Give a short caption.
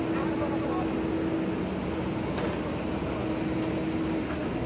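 Diesel engine of a JCB 3DX backhoe loader running steadily while its backhoe arm is swung and lowered, giving a continuous engine hum. Crowd voices chatter over it.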